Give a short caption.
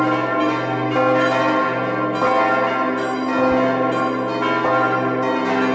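Church bells in a tower ringing together in a continuous peal.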